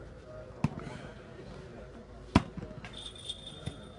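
A volleyball being struck by hand during a rally: two sharp smacks about one and two and a half seconds in, the second louder, then a fainter hit near the end.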